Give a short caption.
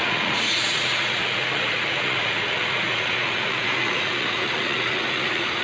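Steady hum and whir of a Doosan CNC vertical milling machine running.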